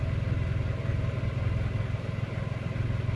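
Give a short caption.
Motor cruiser's inboard diesel engine running.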